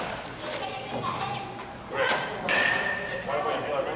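Indistinct voices talking in a large, echoing indoor room, with a faint knock about a second in.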